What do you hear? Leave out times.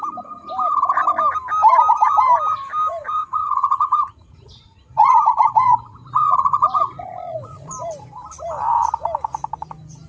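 Crossbred zebra dove (perkutut crossing) singing: phrase after phrase of rapid, rolling coos, each trailing into lower falling notes.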